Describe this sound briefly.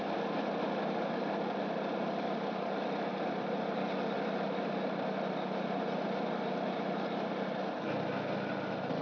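A vehicle's engine running steadily on the move.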